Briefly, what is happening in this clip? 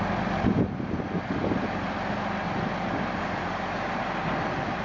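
Caterpillar 3126 inline-six diesel of a dump truck running steadily, driving the hydraulics as the raised dump bed is lowered.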